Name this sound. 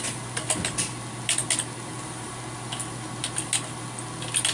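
keyboard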